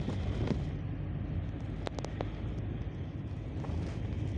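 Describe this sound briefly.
Cabin noise of a GAZelle Next minibus on the move: a steady low engine drone over road and tyre noise.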